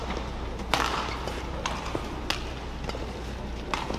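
Badminton rackets striking a shuttlecock back and forth in a rally: five or so sharp, crisp hits about a second apart, over a steady low arena hum.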